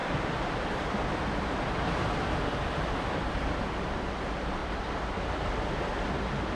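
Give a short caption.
Lake Superior waves washing onto a rocky shoreline, a steady rush of surf mixed with wind.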